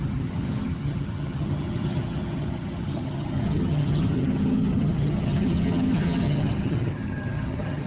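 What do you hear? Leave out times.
Road traffic in a jam: vehicle engines running as a steady low rumble, with vehicle horns honking several times.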